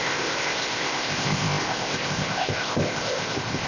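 Feet wading through shallow floodwater, with a steady rushing hiss of water and a low engine hum underneath; a few sharper splashes come near the end.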